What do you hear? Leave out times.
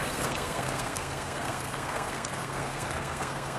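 Shallow stream running over rocks and leaf litter.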